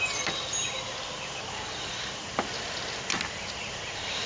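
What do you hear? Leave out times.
Outdoor evening ambience: a steady low background, short bird calls now and then, and about a dozen sharp clicks or snaps scattered through.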